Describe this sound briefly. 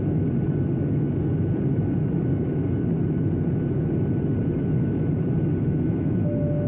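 Steady jet engine and airflow noise inside an airliner cabin, heard from a seat beside the wing during descent, with a faint steady high whine throughout.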